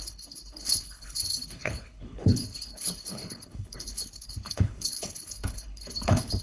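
A cat wand toy being flicked about while a kitten bats at it: irregular rattles, light jingling and knocks, the loudest knock about two seconds in.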